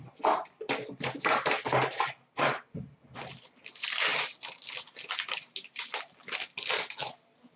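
Hockey card pack wrappers crinkling and tearing as a pack is handled and ripped open, in a quick run of short rustles that stops shortly before the end.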